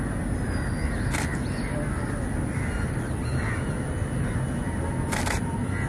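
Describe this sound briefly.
Birds calling around an urban lake, harsh caw-like calls and a few short falling whistles over a steady background hum.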